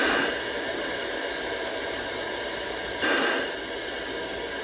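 Standing steam locomotive, Sierra Railway No. 3, hissing steam steadily, with a louder gust of hiss at the start and another about three seconds in.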